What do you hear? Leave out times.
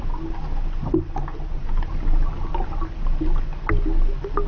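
Underwater water noise heard through a GoPro's waterproof housing as it is towed behind a kayak: a steady muffled low rumble of water rushing past, with a few sharp knocks.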